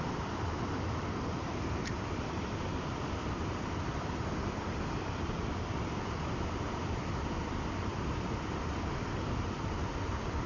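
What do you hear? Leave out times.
Steady rushing of a river flowing over a low weir and through rocky white water, with two faint ticks.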